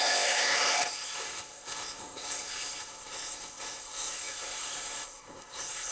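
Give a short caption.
Angle grinder with a cut-off disc cutting out a rusty section of sheet-steel truck tailgate.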